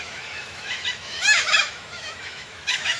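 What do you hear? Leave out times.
Cockatoo calls: harsh screeching squawks repeated irregularly, some short and some drawn out, with several louder calls standing out.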